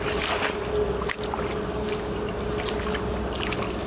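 Hands rustling through grass stalks and working in wet mud, with a few short clicks and snaps, the sharpest about a second in. Under it runs a steady background noise with a constant low hum.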